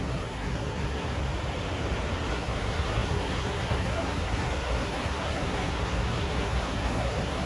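A waterfall on the McKenzie River: a steady, even rush of falling water.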